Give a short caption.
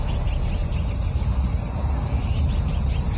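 Steady, high-pitched chorus of insects, crickets or similar, with a low rumble underneath.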